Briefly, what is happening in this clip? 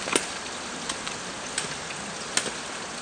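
Footsteps on a wet mountain trail.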